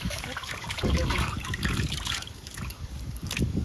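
Hands sloshing and swishing pieces of cut fish in a basin of water, with water trickling and splashing irregularly.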